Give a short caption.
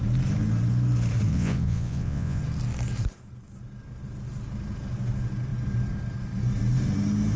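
Four-wheel drive's engine working under load as it crawls up a steep, rutted rocky track, the revs rising and falling.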